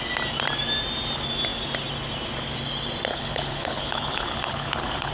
Laysan albatross dancing ... Sand Island ... Midway Atoll ... calls and bill clapperings ... open Sony ECM959 one point stereo mic to Sony Minidisk ... warm ... sunny blustery morning ...